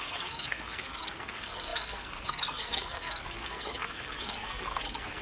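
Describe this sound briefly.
Birds calling.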